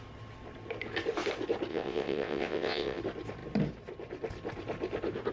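Mouth rinsing with Listerine mouthwash: a rapid, uneven wet bubbling and sloshing that starts about a second in, with one sharp knock partway through.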